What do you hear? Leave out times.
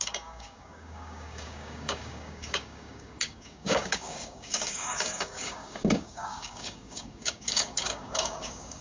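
Tools and small engine parts clicking and knocking at irregular intervals as the carburetor of a butane-fuelled brush cutter is taken apart by hand.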